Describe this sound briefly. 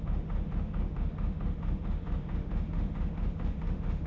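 Narrowboat's air-cooled engine chugging at a steady, even beat as the boat cruises.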